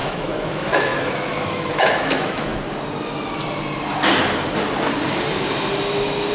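Engine assembly-line workshop sounds: two sharp metal clicks about a half and one and a half seconds in, a short hiss about three and a half seconds in, and a faint steady tone near the end, over a steady background hum.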